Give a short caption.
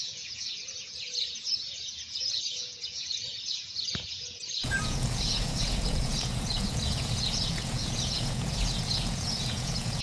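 Creamy pasta sauce sizzling faintly in a nonstick frying pan on the stove, a fine steady crackle.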